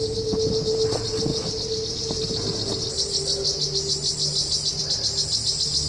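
Loud chorus of insects calling from the trees overhead: a high, steady buzz that turns into a rapid pulsing, about five pulses a second, roughly halfway through.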